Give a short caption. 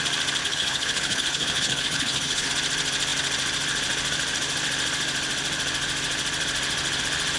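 Helicopter cabin noise.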